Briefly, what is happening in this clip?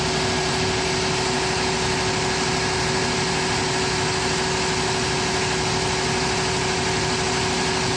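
Cummins diesel engine of a 750 kVA generator set running steadily under electrical load, a loud even drone with one strong steady tone over it.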